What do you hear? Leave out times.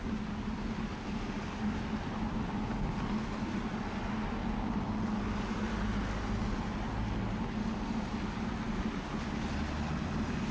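Road traffic on rain-wet asphalt.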